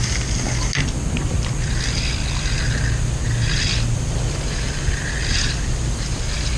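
Spinning reel: the bail snaps shut with one sharp click about half a second in, then the line is wound in quietly over a faint steady low hum.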